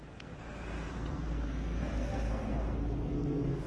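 A road vehicle's engine growing steadily louder as it approaches, over a low steady rumble.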